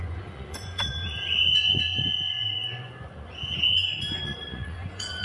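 Temple bells being rung: one strike with a ringing tone about a second in, then a quick run of strikes ringing on near the end. A shrill high steady tone sounds twice in between, over a steady low hum.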